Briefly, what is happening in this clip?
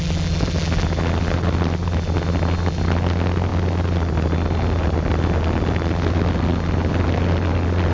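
A multirotor drone's electric motors and propellers running steadily, heard from the camera mounted on it: an unchanging low hum with a thin high whine above it, mixed with wind rushing on the microphone.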